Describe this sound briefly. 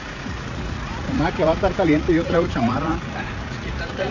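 A passenger van's engine idling steadily, with snatches of conversation over it.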